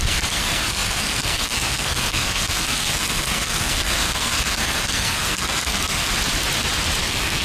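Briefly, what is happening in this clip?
Steady rain falling on wet asphalt and roadside grass and trees, an even hiss.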